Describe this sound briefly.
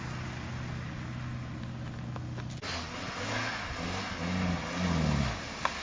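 Off-road pickup truck engine driving through deep mud and water.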